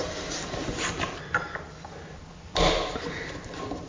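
Hand tools being worked on a motorcycle engine while the spark plug is taken out: faint clicks and scrapes, then one sharp knock about three seconds in.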